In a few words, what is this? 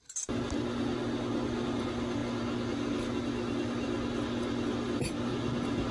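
fan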